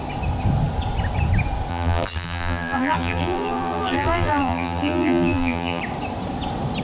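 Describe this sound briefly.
Golf driver striking a teed ball on a tee shot.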